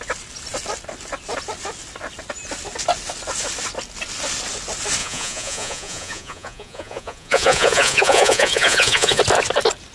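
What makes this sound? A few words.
chicken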